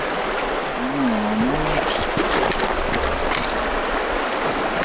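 Shallow river running steadily over rocks, with a few sharp clicks or splashes in the second half as a hooked trout is played on a fly rod.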